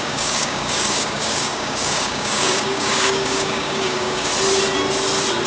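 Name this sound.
airbrush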